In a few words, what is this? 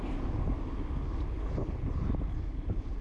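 wind noise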